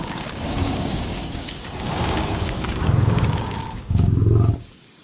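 Lion roaring: a run of deep roars, the two loudest about two and a half and three and a half seconds in, after which it falls quiet.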